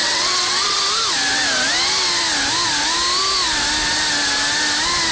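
GEPRC Cinelog35 FPV quadcopter's brushless motors and ducted propellers whining loudly, picked up by the onboard camera's microphone. The pitch rises and falls with throttle, dips sharply about a second in, and steadies near the end.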